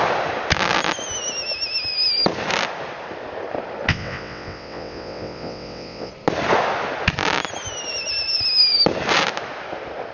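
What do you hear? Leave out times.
Multi-shot firework firing at night.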